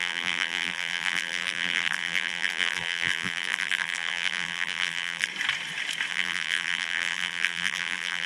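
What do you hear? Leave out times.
Underwater ambience picked up by a submerged camera: a steady crackling hiss of fine clicks.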